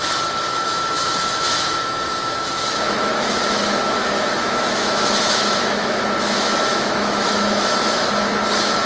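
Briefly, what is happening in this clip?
Amtrak ACS-64 electric locomotive approaching slowly: a steady whine from its electrical equipment and blowers over hiss that swells and fades.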